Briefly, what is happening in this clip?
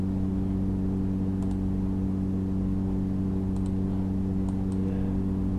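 Computer mouse clicks and a few keyboard keystrokes, scattered and irregular, over a steady low electrical hum.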